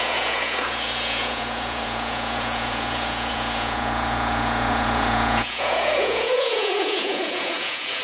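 Cut50L air plasma cutter cutting mild steel on a CNC table: the plasma arc and air stream make a steady, loud hiss over a low hum. The hum stops about six seconds in while the hiss goes on.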